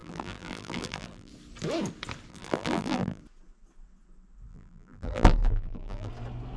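A fabric backpack being handled and rustled, then after a short pause a car's power liftgate unlatching with a loud thunk, followed by the steady hum of its motor as it lifts open.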